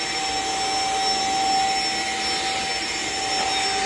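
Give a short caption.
Cordless stick vacuum running steadily while its powered floor head is pushed back and forth over carpet: an even suction rush with a steady high motor whine, swelling slightly with the strokes.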